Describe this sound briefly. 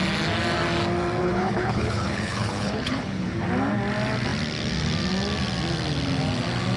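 Engines of several gutted compact demolition-derby cars revving hard at once, their pitches rising and falling over one another without a break as the cars accelerate, reverse and ram.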